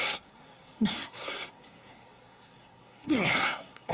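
A man's hard breathing under effort during a heavy set of cable triceps pushdowns: short sharp breaths, and two voiced exhales that fall in pitch, about a second in and a louder one just past three seconds.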